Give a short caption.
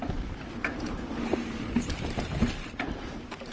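Mountain bike riding down a rough dirt trail: tyres rolling and crunching over dirt and stones, with irregular knocks and rattles from the chain and frame over bumps.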